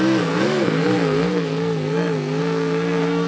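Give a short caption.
A mini rod pulling tractor's engine running flat out under load as it pulls the sled, its pitch wavering rapidly up and down.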